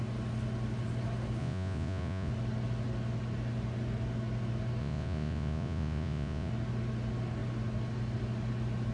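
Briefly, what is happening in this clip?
A steady low electrical hum from a running kitchen appliance.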